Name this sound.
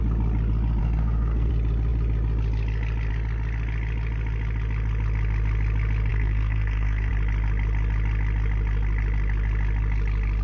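car engine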